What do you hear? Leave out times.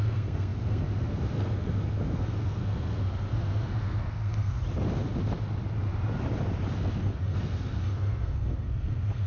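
Loud, steady wind rumble on the microphone of a camera moving fast down a mountain road.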